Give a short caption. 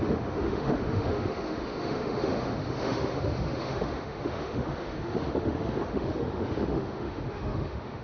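Airbus A320 jet airliner flying low overhead with its landing gear down, its twin turbofan engines giving a steady rushing noise with a faint high whine that slides slightly down in pitch.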